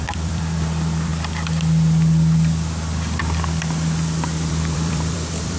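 A low, steady engine drone that swells a little about one and a half seconds in, with a few sharp clicks over it.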